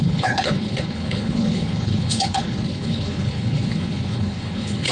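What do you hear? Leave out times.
A wire grill basket clinking and knocking against a metal karahi as grilled chicken pieces are shaken out into it: about nine sharp metallic knocks at uneven intervals, some ringing briefly, over steady low background noise.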